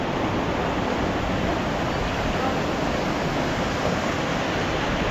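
Steady rush of a rocky mountain stream and small waterfall: an even, unbroken hiss of falling water.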